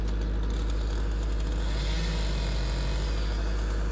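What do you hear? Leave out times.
Skid steer engine running steadily under load, heard from the operator's seat, with a whine whose pitch steps up and down as the loader's hydraulics work the arms and attachment.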